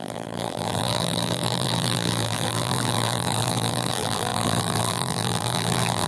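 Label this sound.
chainsaw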